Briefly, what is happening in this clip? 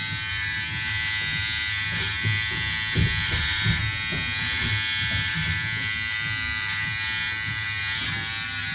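Philips OneBlade electric trimmer buzzing steadily as it dry-shaves stubble along the neck, with no shaving gel.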